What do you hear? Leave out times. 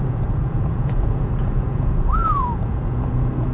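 Car interior noise at highway speed.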